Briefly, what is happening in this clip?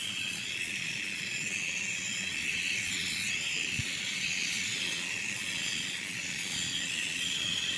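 Spray-painting rig running steadily on underground pipes: a constant hiss of the spray over a machine drone beneath it.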